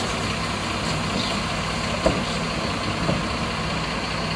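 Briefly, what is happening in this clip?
Refuse collection truck's diesel engine idling, with scattered knocks and rattles from a large four-wheeled wheelie bin rolled over block paving.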